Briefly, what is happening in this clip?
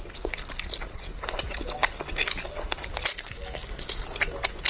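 Mouth sounds of biting and chewing a soft fish-roe pouch dumpling: a run of irregular sharp clicks and smacks over a steady low hum.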